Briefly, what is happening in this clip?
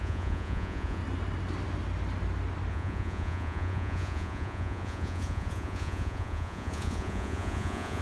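A docked ferry's engine running with a steady low hum, under the bustle of a crowd of cyclists and pedestrians coming off it, with a few scattered clicks and rattles.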